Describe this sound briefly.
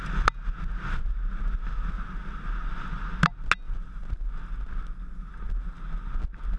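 Mountain bike descending fast on a dirt forest trail, picked up by an action camera riding along.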